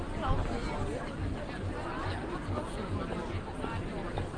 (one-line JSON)
{"title": "cologne, domplatte, weihnachtsmarkt", "date": "2008-12-23 17:25:00", "description": "weihnachtsmarkt ambience auf der domplatte abends.drehorgelklänge und kirchglocken im regen, fröhlichen treiben zahlreicher glühweinkonsumenten zwischen diversen fress- und accessoirständen\nsoundmap nrw - weihnachts special - der ganz normale wahnsinn\nsocial ambiences/ listen to the people - in & outdoor nearfield recordings", "latitude": "50.94", "longitude": "6.96", "altitude": "62", "timezone": "Europe/Berlin"}